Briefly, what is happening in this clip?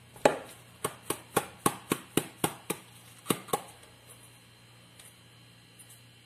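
Plastic pot of dry seasoning being knocked against a hard surface to settle and pack the seasoning down.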